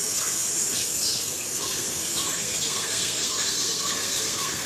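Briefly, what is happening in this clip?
Forest ambience: many short bird chirps and calls over a steady, high-pitched insect drone.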